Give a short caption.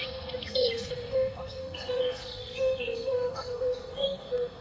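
Birds chirping.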